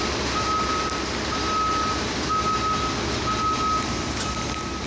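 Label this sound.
backup alarm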